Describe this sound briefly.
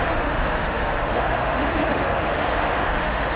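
Ice hockey play on an indoor rink: skates scraping and gliding on the ice over the steady noise of the arena.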